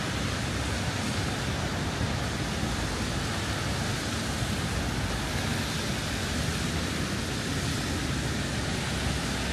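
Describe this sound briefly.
City street traffic noise, a steady hiss of passing vehicles.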